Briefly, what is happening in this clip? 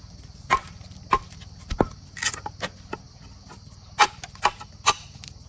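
Rhythmic chopping.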